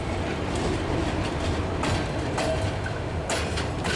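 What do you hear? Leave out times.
Freight train hopper wagons rolling past close by: a steady wheel-on-rail rumble with frequent irregular sharp clicks from the wheels on the rails.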